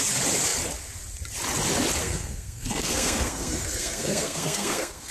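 Small lake waves lapping and washing over a pebble shore, swelling and falling every second or two, with wind rumbling on the microphone.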